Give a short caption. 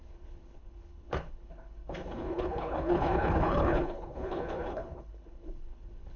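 Electric domestic sewing machine stitching a seam.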